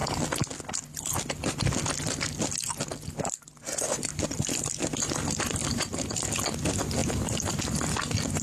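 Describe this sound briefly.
Close-miked eating of thick black-sauce noodles: repeated wet slurps as strands are drawn into the mouth, with chewing and crunchy bites in between.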